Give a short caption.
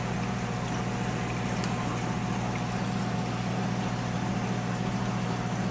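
Aquarium pump running with a steady, even hum, with water bubbling in the tank.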